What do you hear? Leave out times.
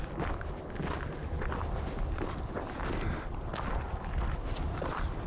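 Footsteps of a hiker walking on a dry dirt trail, an irregular run of short steps over a low steady rumble, broken by two brief gaps where the sound drops out.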